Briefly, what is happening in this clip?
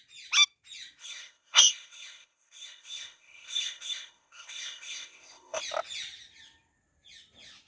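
Alexandrine parakeet chattering at its reflection in short rapid runs, with about a dozen sharp, loud single squawks spread through it and a couple of brief pauses.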